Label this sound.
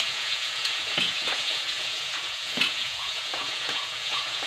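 frying oil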